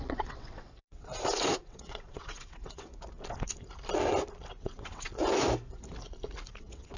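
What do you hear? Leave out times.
Close-miked eating sounds: soup and noodles slurped from a bowl, with wet chewing and mouth clicks in between.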